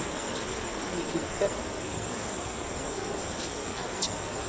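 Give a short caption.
Steady, high-pitched chorus of insects buzzing without a break.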